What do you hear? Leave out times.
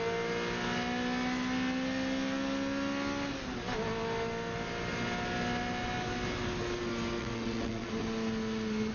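Lotus Elise 111R's 1.8-litre Toyota four-cylinder engine at full race pace, heard from inside the cabin. It climbs steadily in pitch as it pulls through the gears.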